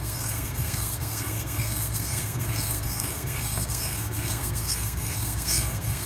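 Steel knife blade being stroked back and forth by hand across a very hard 8000-grit water stone, a soft, repeated scraping rub.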